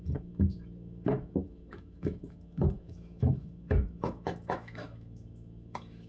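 A deck of oracle cards being shuffled and tapped in the hands, about a dozen sharp irregular taps and slaps that come quicker around four seconds in, over a faint steady low hum.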